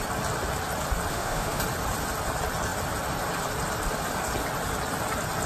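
Chicken pieces simmering in liquid in a stainless steel pan on a gas stove, a steady even bubbling noise with a few faint ticks.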